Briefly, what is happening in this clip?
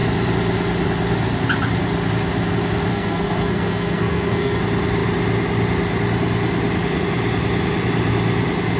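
Ford F-750 Super Duty truck's engine running at a steady idle.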